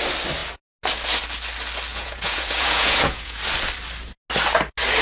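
Packaging rustling and tearing as a boxed knife is unwrapped: a crinkly hiss with a sharp click about three seconds in, broken off by brief cuts to silence.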